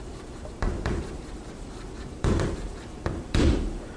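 Writing: a handful of sharp taps and short scratches of a writing tool. The loudest two come about two and a half and three and a half seconds in.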